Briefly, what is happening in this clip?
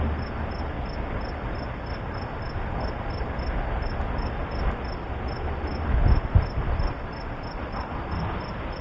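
Insects chirping in a high, steady, evenly repeating pulse.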